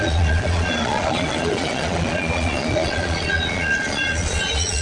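Freight train of autorack cars rolling past close by: a steady rumble of steel wheels on rail, with brief high squeals from the wheels dotted through it.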